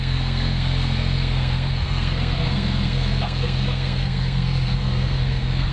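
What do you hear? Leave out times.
Motorcycle engine idling steadily.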